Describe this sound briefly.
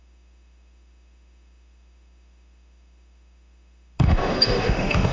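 A faint steady low hum.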